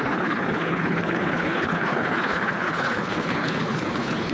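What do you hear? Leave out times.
Gauge 3 model train running on its rails close by: a steady rolling rumble and rattle of wheels on track.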